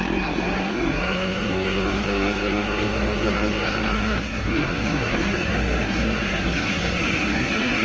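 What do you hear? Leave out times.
Yamaha sport quad's engine running under way.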